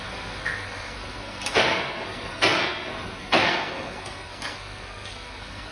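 Three sharp metallic knocks, a little under a second apart, each ringing briefly, as the bronze-casting crucible and its pouring shank are handled on the crane hook. A steady low hum runs underneath.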